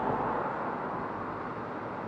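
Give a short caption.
Street traffic: cars driving past one after another, each swelling and fading over a steady background rush.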